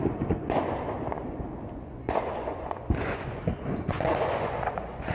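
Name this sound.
fireworks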